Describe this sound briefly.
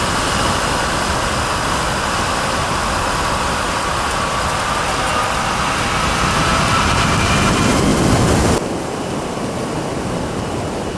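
Mercedes-Benz GenH2 hydrogen fuel-cell truck driving.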